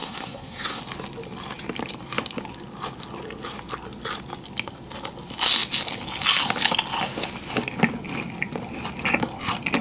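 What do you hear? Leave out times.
Yugwa, a Korean fried glutinous-rice cracker coated in puffed rice, being bitten into and chewed close to the microphone.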